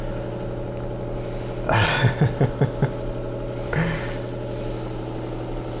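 Steady electric hum of a countertop convection oven running while it bakes. About one and a half seconds in comes a short pulsing burst of a man's voice, the loudest sound, and a briefer one about two seconds later.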